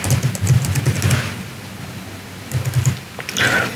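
Typing on a computer keyboard: a quick run of keystrokes, a pause of about a second in the middle, then a few more keystrokes near the end.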